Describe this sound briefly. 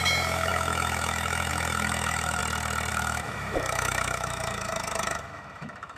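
Eicher diesel tractor engine running.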